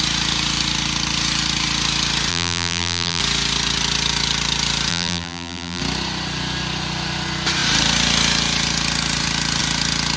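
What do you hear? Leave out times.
Small gas engine of a pressure washer running steadily, with the high-pressure water jet spraying against the car body.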